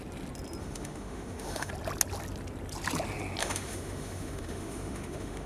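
A hooked fish splashing at the surface as it is scooped into a landing net, in a cluster of sharp splashes about one and a half to three and a half seconds in. A steady low hum runs under it.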